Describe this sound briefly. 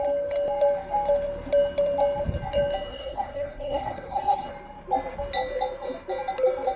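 Many bells worn by a grazing flock of sheep, ringing and clanking together with lots of overlapping tones.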